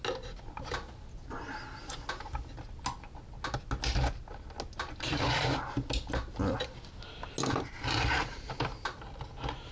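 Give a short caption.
Needle-nose pliers working insulated crimp connectors onto terminal tabs in a plastic fence-charger case.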